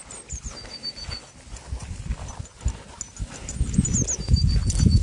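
Wind buffeting the microphone: low, irregular rumbling thumps, fainter at first and growing louder over the last second and a half.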